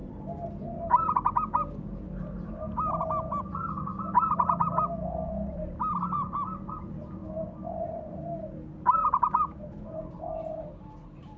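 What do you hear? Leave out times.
Zebra dove (perkutut) cooing.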